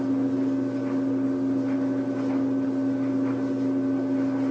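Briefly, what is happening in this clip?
Washing machine on its spin cycle: a steady, unchanging hum with a strong low tone and a few faint clicks.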